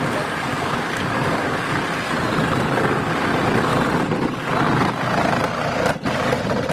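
Children's battery-powered ride-on quad driving on wet asphalt: its electric drive and plastic wheels make a steady rough grinding rumble. The sound drops out for a moment twice near the end.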